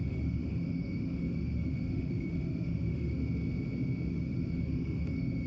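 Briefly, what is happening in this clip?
Cabin noise inside a climbing Tupolev Tu-154M: the steady rumble and rush of its three rear-mounted Soloviev D-30KU-154 turbofans and the airflow.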